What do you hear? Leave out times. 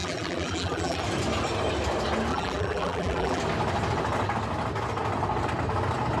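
Big Thunder Mountain Railroad mine-train roller coaster running on its track and hauled up a chain lift hill: a continuous clatter of many fine clicks.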